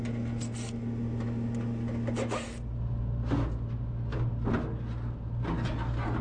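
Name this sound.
cordless drill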